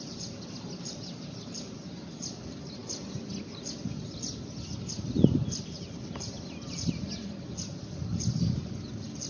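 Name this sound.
chirping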